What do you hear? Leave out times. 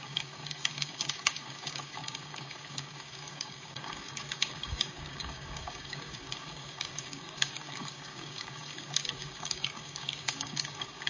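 Fire crackling: a steady hiss with frequent sharp crackles and pops, over a steady low hum.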